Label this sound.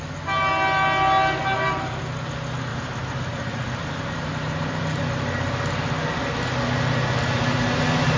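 locomotive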